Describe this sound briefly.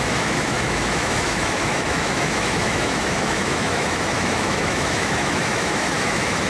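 Fast river water rushing and churning through a standing wave: a loud, steady, unbroken rush of whitewater.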